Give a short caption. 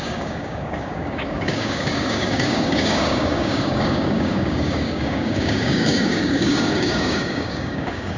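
Norfolk Southern freight train rolling past.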